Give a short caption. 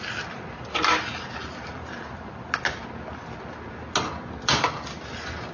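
A metal ladle clinking and scraping against a stainless steel pan as a thin yogurt-and-potato curry is stirred. There are about a dozen irregular sharp clinks.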